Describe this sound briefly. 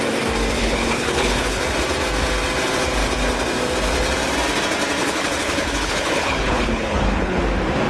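Small motorcycle engine running at wavering revs with a rapid, rattling beat.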